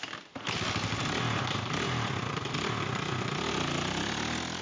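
Dual-sport motorcycle engine coming in loud about a second in and revving as the bike rides off over dirt, dying away near the end.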